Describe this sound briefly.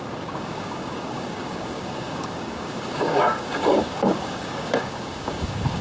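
Intermittent light clicks, taps and scrapes as epoxy resin is brushed from a metal paint tray onto a plywood panel.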